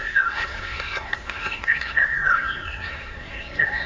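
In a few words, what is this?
bird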